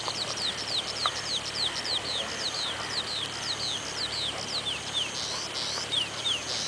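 Small birds chirping in a dense stream of short calls, each falling in pitch, several a second. Two longer buzzy notes come late on.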